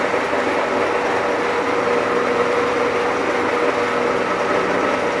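Electric fan running steadily: an even whooshing hiss with a faint steady hum.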